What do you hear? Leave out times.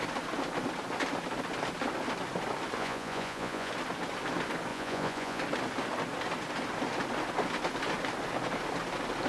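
Steady rain pattering on the windshield of a 1951 Mercury, heard from inside the car: a dense, even patter of countless small drop impacts.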